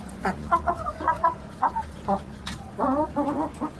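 Hens clucking: a scatter of short clucks, then a quicker run of longer, pitched calls about three seconds in.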